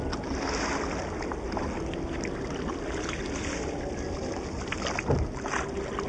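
Small boat moving on the river, water lapping and splashing along the hull with wind on the microphone. One louder thump about five seconds in.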